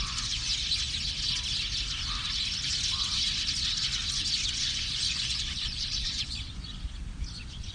Unnamed Road, Прикубанский, Республика Адыгея, Россия - Kuban river
Forest "Red Kut", border of Krasnodar and the Republic of Adygea
Южный федеральный округ, Россия, 4 November 2020